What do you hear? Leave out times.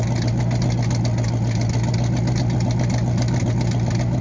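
Demolition derby car engine idling steadily and loudly through short open exhaust stacks that stick up through the hood, heard close up from the hood.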